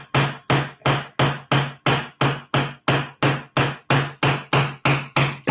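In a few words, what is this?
hammer and chisel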